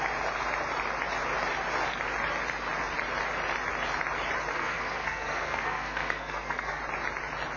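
Audience applauding, a dense steady clapping that thins out and falls off near the end.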